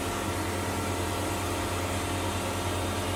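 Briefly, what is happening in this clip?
Vapor blasting gun with a 3D-printed plastic nozzle blasting a water-and-abrasive slurry with compressed air: a steady, unbroken hiss over a constant low mechanical hum.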